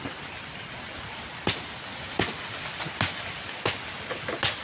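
Five sharp blows, evenly spaced a little under a second apart: a freshly caught eel being struck to stun it.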